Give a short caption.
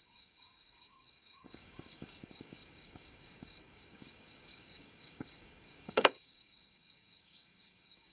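Crickets chirping steadily in a fast, pulsing high trill.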